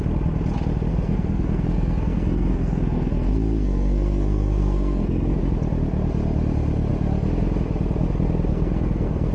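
Motorcycle engine running while being ridden, a continuous low drone. Midway it settles into a clearer, steady note for about two seconds.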